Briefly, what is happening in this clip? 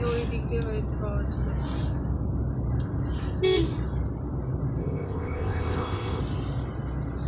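Steady road and engine noise inside a moving car's cabin.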